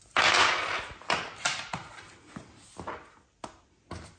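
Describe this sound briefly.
Plastic parts bags and the cardboard box of a wall-mount kit crinkling and rustling as parts are handled. There are two spells of crinkling.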